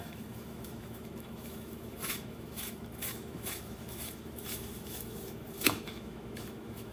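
Knife slicing and gloved hands pulling and handling raw beef on a cutting board, with soft wet squishing and scattered light ticks over a steady low hum. A sharp knock about five and a half seconds in is the loudest sound, with a smaller one near the end.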